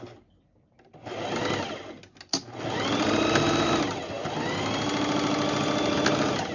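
Singer electric sewing machine stitching a seam through fabric: a short burst, then a longer run that slows briefly in the middle, speeds back up and stops near the end.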